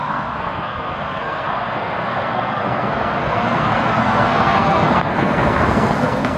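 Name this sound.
airplane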